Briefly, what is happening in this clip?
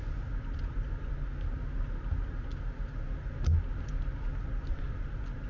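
Small metal parts of a bed linear actuator's brushed motor being handled and picked at with a thin tool: light clicks and scrapes.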